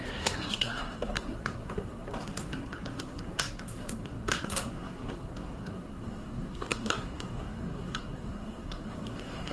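Hands handling a WD Green 2.5-inch SSD and peeling the backing off double-sided tape stuck to it: scattered small clicks and light rustles, a few of them in close pairs, over a steady low background.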